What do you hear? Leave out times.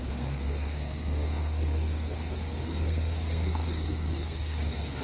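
Steady high-pitched chorus of cicadas.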